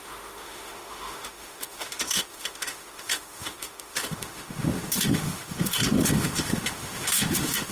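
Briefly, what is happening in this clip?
Stick welding: an arc welder's steady electrical hum with the electrode arc crackling in several spells.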